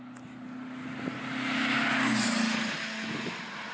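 A motor vehicle's engine passing by. It grows louder to a peak about two seconds in, then drops in pitch and eases off.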